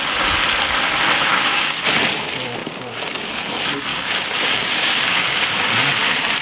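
A large plastic sheet rustling and crinkling as it is rubbed and dragged over a horse's back and legs, in irregular bursts.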